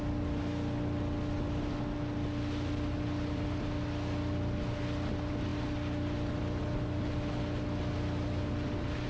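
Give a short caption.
Chase motorboat's engine running steadily at speed, a constant drone with a steady hum, over the rushing water of its hull and wake.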